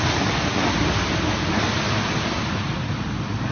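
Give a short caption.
Go-kart engines running at a race track, a steady noisy din with no single engine standing out.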